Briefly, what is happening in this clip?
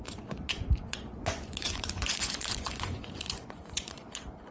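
Close handling of a plastic toy ball and its packaging: clicks and crackles of plastic pieces being pried apart and a paper leaflet rustling.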